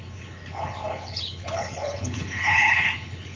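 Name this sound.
farm animal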